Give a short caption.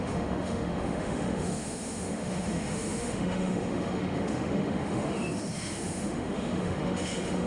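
GO Transit bilevel passenger train rolling slowly through curved trackwork and switches, its steel wheels squealing in high-pitched bursts on and off over a steady rumble and hum, with scattered clicks as the wheels cross rail joints.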